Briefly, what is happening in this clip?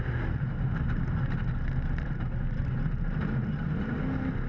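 Ultra4 race car's engine heard from inside the cockpit, its pitch climbing and dropping again and again as the driver works the throttle through the turns, over a loud steady rush of noise from the ride over dirt.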